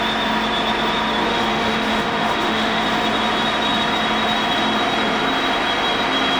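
Steady rushing of wind and churning sea between two ships running close alongside, with a steady machinery hum and a faint high whine underneath.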